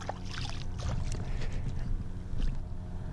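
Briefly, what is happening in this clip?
A wire-mesh fishing keepnet handled in shallow water.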